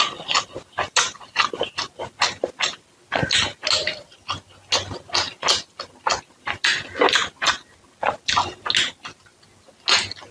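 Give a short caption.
Close-miked eating sounds.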